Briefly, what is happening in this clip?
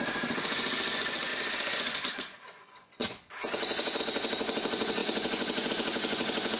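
Jackhammer pounding concrete in rapid, evenly repeated blows, breaking up an old path.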